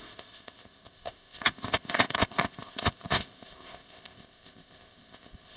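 Footsteps through dry undergrowth, snapping and crunching twigs and dead stalks: a quick run of sharp crackles in the middle, with light rustling around it.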